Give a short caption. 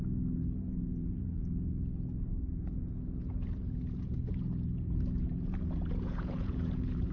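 A steady low hum runs throughout.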